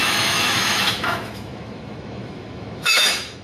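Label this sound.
cordless drill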